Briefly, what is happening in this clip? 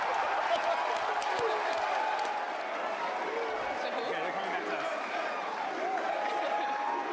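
Large crowd cheering and clapping, many voices overlapping into a steady din.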